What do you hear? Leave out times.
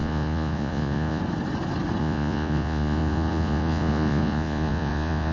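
Kubota DC-105X rice combine harvester running steadily while cutting and threshing: a low, even diesel engine drone with a wide mechanical hiss over it, growing slightly louder as the machine comes closer.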